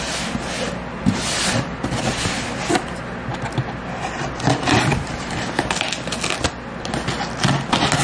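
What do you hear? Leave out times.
Folding pocket knife slitting packing tape on a cardboard box: irregular scrapes, tape ripping and cardboard rustling.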